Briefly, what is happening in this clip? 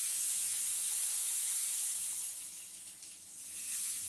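Small whole fish frying in hot mustard oil in a pan.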